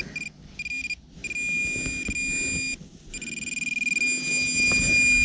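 Handheld metal-detecting pinpointer probe sounding a steady high-pitched alert tone while pushed through dug soil, cutting out briefly a few times: it is close to a metal target in the hole. Soft rustling of soil under it.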